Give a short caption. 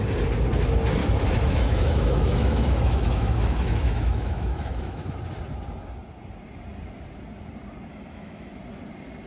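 A modern tram passes close by on street rails.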